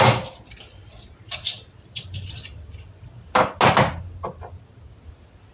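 Steel cutter holders clanking and clicking against a lathe's tool post as they are handled and swapped by hand: two sharp metal knocks at the start, lighter clicks and rattles, then two more sharp knocks about three and a half seconds in.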